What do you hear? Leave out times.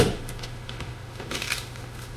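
Plastic back cover of a Nexus 6 being pried and peeled off its adhesive.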